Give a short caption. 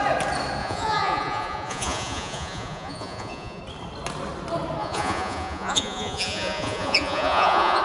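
Badminton rackets striking a shuttlecock during doubles rallies, sharp cracks at irregular intervals with shoe squeaks on the court floor, over a background of people's voices in a large echoing hall.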